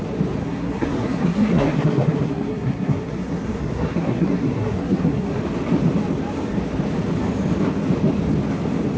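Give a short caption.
Diesel-hauled passenger train heard from inside a carriage while running along the track: a steady rumble of wheels on rails.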